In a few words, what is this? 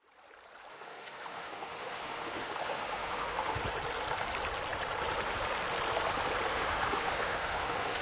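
waterfall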